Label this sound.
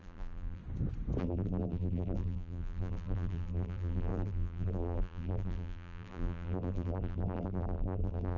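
footsteps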